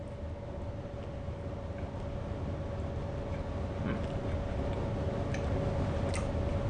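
A steady hum with one constant mid-pitched tone over a low rumble, with a few faint clicks.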